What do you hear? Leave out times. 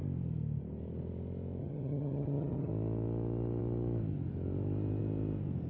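Honda Click 125i scooter's single-cylinder engine and CVT pulling under throttle on a test ride.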